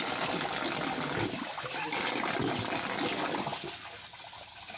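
Icy water being poured out of a plastic basin of frozen fish steaks, splashing steadily for about four seconds, then quieter near the end, with small splashes as the fish is handled.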